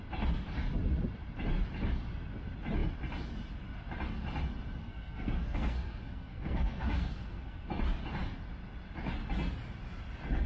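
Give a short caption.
Container freight train rolling past, its wagon wheels clacking over the rail joints in a steady repeating rhythm over a continuous rumble.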